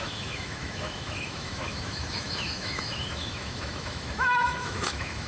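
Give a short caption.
Birds chirping over a steady outdoor background.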